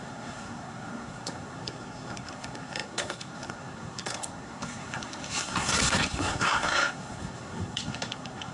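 Plastic LEGO pieces being handled and pressed onto a build: scattered light clicks and ticks, with a busier, louder run of clicking about six to seven seconds in.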